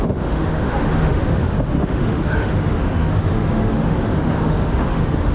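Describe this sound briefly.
City street traffic: a steady rumble of car engines and tyres.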